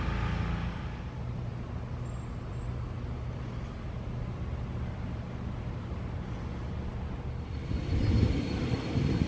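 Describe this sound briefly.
Steady mechanical hum, like an engine running.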